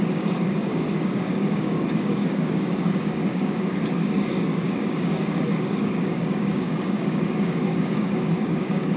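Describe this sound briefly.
Steady low drone of an Airbus A320's engines and airflow heard inside the passenger cabin while the airliner taxis before takeoff, holding an even level with no spool-up.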